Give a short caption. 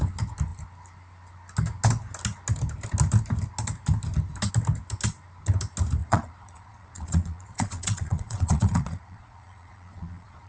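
Typing on a computer keyboard.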